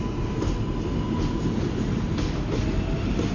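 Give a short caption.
Kawasaki R188 subway train pulling out of the station: a steady low rumble.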